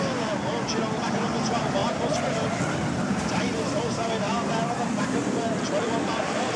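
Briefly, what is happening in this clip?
Several BriSCA F1 stock car V8 engines racing round the oval, a continuous loud wash of engine noise whose pitch keeps rising and falling as the cars accelerate and lift. Voices are mixed in with the engines.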